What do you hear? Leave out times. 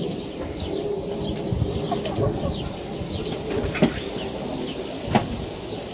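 Small birds chirping in quick short notes, over a low steady clucking of chickens.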